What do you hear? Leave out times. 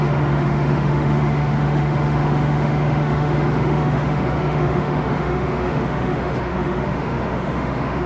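Delivery truck's diesel engine running steadily at road speed, heard from inside the cab, with a steady low drone over tyre and road noise.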